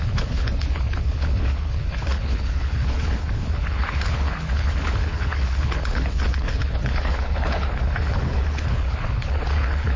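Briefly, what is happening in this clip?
A mountain bike rolling down a rough trail, with tyre noise and a constant run of clicks and rattles from the bike. Wind buffets the camera microphone as a heavy low rumble.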